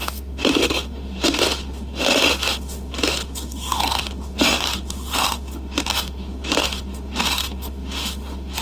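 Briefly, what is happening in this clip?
Close-up mouth sounds of someone biting and chewing pieces of charcoal.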